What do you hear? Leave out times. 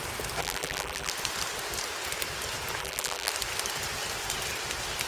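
Steady rain falling, with many small drop ticks scattered through it.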